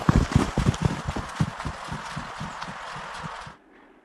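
Footsteps crunching in snow: a steady run of footfalls with a crisp crunch, growing fainter, then stopping abruptly near the end.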